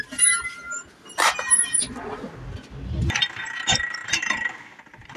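Small pieces of silver strip clinking against a steel bench block as they are handled. One sharp metallic clink comes about a second in and a lighter one about three and a half seconds in.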